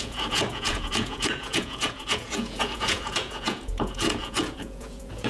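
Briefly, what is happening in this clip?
Knife chopping spring onions on a wooden chopping board.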